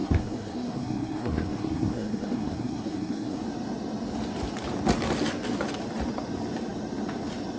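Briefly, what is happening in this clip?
Sugar syrup being stirred in a pot for bee fondant, with a few short knocks of the stirrer against the pot over a steady rushing background noise.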